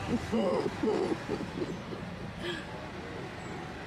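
Steady city traffic noise heard from inside a stopped van, with a short stretch of voices in the first second or so before the traffic alone carries on.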